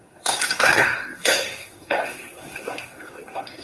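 Kitchen utensils clinking and knocking against a wok and small glass bowls: a few sharp strikes with a brief ring in the first two seconds, then fainter stirring sounds from a spatula in the simmering sauce.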